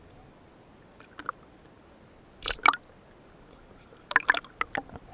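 Water splashing and slapping around a camera at the water's surface: a few sharp, short splashes, the loudest about two and a half seconds in and a quick cluster about four to four and a half seconds in.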